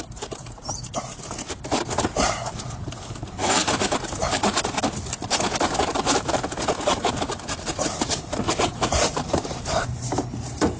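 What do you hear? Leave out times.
Rubber fuel-tank hose being pried with a metal pick and twisted loose on its metal neck.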